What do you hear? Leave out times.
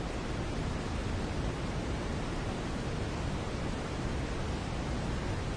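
Waterfall: a steady, unbroken rush of water plunging into a pool and churning over rapids, deep and even throughout.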